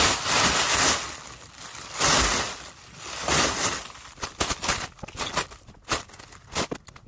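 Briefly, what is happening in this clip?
Thin plastic shopping bags stuffed with clothes crinkling and rustling as they are handled, in irregular bursts with sharp crackles.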